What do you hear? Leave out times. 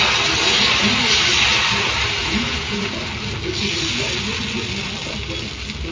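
Dosa batter sizzling on a hot griddle (tawa) as it is poured and spread in a spiral with a ladle, the ladle rasping against the pan.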